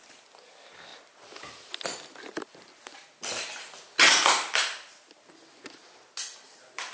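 Footsteps with knocks, scrapes and clatter of debris on a broken, rubble-strewn floor, coming in irregular bursts, with a louder clatter about four seconds in.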